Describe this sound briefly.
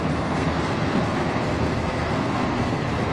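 Passenger train running at speed, heard at an open coach window.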